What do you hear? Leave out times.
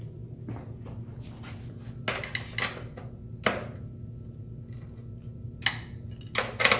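Scattered sharp clicks and knocks of a motorcycle tail section's plastic parts, wiring connectors and tools being handled.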